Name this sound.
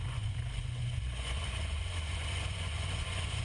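airplane engine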